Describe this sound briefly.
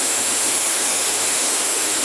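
Angle grinder with a thin cutting disc cutting through the steel of a sugarcane machete blade: a loud, steady high whine with the hiss of the cut.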